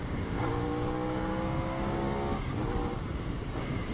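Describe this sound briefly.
CF Moto 450NK's 270-degree parallel-twin engine pulling under acceleration. Its pitch rises steadily, drops at each of several upshifts and climbs again, over steady wind rush.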